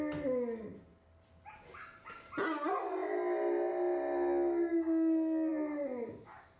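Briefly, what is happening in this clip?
Newfoundland dog howling.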